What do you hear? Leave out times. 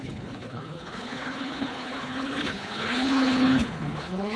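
Rallycross supercars' turbocharged engines revving hard on a dirt circuit. The pitch climbs and drops again and again as the cars accelerate, shift and pass, with a few short sharp cracks among the revs.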